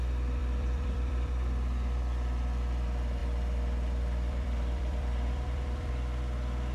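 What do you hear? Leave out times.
Heavy truck's diesel engine idling steadily, a constant low hum.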